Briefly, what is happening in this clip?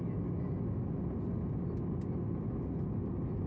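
Steady cabin drone inside a Boeing 737-800 during its descent on approach: the CFM56-7B engines and rushing airflow heard through the fuselage at a window seat over the wing, with a constant low hum.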